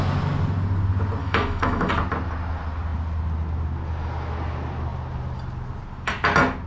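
Metal pipe fittings being handled and set down on a steel workbench: two short clusters of clinks and knocks, about one and a half seconds in and again near the end, the later cluster the loudest, over a steady low hum.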